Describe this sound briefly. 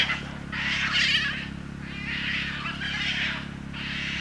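Young European badgers calling at play: a long, irregular run of high squealing calls in short bursts, one after another. A faint steady hum lies underneath.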